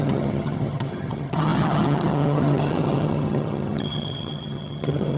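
A volleyball smacks hard once, about one and a half seconds in, echoing around a large gym hall, with a lighter smack near the end over a steady hall background.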